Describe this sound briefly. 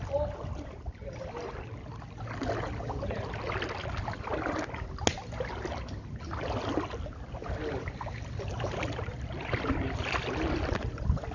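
Floodwater sloshing and splashing around the legs of someone wading through it, in uneven swishes over a steady low rumble.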